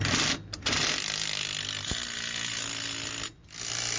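Cordless impact driver with a 9/16 socket hammering 3/8 bolts tight. It gives a short burst, then a long run, stops briefly, and starts again near the end.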